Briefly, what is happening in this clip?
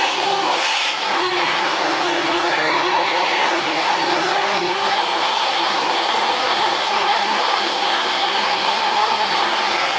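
Vacuum cleaner running steadily.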